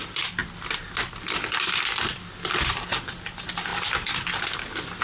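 Blue plastic anti-static bag crinkling and crackling in short irregular clicks as a new laptop LCD panel is handled inside it, loudest about two and three seconds in.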